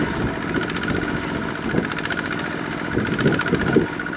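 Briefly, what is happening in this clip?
Two-wheel walking tractor's single-cylinder diesel engine running under heavy load as it hauls a trailer of rice sacks through deep mud.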